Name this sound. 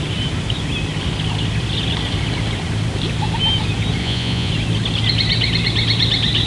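birds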